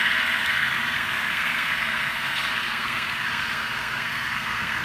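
GE Tier 4 GEVO diesel engine sound played by the ESU LokSound decoders of N scale ScaleTrains ET44AC model locomotives, a steady hissy engine drone from their small speakers, fading slowly as the train moves away.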